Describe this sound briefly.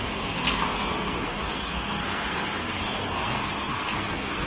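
Road traffic on a city street: a steady hum of passing cars.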